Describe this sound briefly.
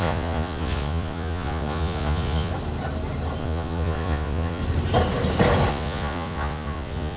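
Hitachi excavator's diesel engine running steadily under load, with a few louder bursts of scraping and crunching as its bucket tears at the station roof.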